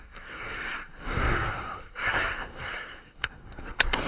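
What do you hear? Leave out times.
A person's heavy breathing.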